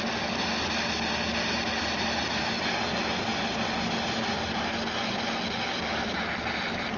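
Handheld spirit box, a radio scanner that sweeps through the bands, giving out loud continuous static with steady tones under it. It cuts off abruptly near the end.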